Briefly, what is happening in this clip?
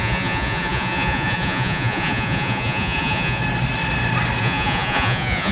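Electric slide-out motor of a Winnebago Vista 35B RV running as a slide room extends: a steady whine over a low rumble.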